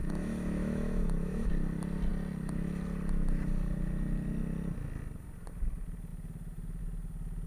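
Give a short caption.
Dirt-bike engine on a snowbike (motorcycle with a front ski and rear track) running through deep snow, its revs rising and falling.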